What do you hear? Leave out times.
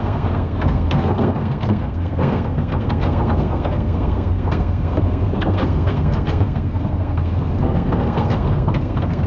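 Kobelco hydraulic excavator's diesel engine running steadily under load while its bucket digs, with many short knocks and scrapes of steel on rock and stones clattering throughout.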